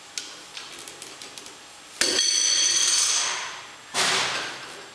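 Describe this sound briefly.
Stack of iron weight plates on a loading pin clanking and ringing as it is lifted with a Rolling Thunder grip handle and set back down.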